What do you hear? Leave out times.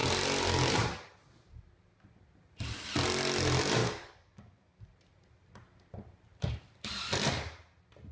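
Cordless impact driver driving screws through cement backer board into the wood subfloor, one screw after another.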